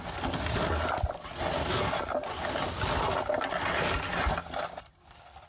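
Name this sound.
berry picker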